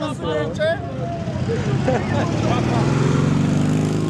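An off-road 4x4's engine revving up, its pitch rising steadily and growing louder over the last couple of seconds as it accelerates.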